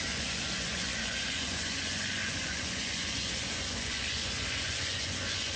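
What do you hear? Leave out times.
An Amtrak passenger train's coaches roll past with a steady low rumble and wheels clicking over the rail joints.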